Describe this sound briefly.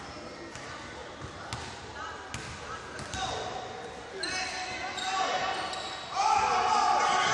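A basketball dribbled on a hardwood gym floor, its bounces ringing in a large hall.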